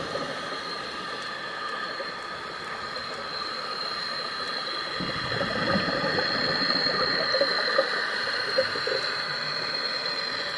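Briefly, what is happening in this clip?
Underwater scuba breathing.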